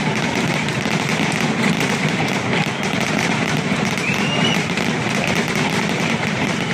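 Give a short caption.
Aerial fireworks bursting in a rapid, continuous barrage of bangs and crackles with no pause.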